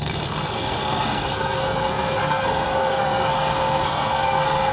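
Bottom of a blown-glass cup pressed against a wet, spinning metal spherical grinding wheel on a Mercer lathe, grinding away a punty mark: a steady grinding noise with a high ringing whine that sets in the moment the glass meets the wheel.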